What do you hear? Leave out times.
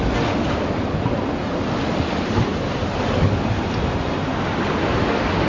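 Whitewater rapids rushing and splashing around an inflatable raft's bow, steady throughout, with wind buffeting the microphone.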